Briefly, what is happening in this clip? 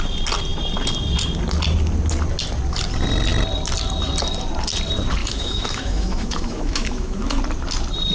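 Two people eating roti and palak paneer with their hands: chewing, with many small clicks of mouth and fingers, and soft tearing of the flatbread.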